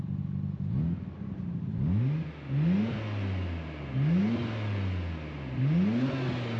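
Car engine idling, then revved in a series of about five throttle blips, each rising quickly in pitch and falling back more slowly toward idle.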